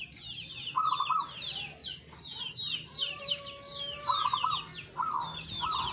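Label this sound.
dove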